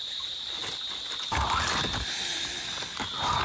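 Aluminium foil and leaf wrapping crinkling and rustling in two bursts, about one and three seconds in, as a foil-wrapped parcel of cooked food is pulled open. A steady high insect drone runs underneath.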